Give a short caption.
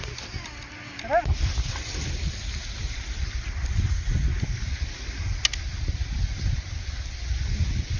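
Wind buffeting the microphone outdoors, a gusty low rumble throughout.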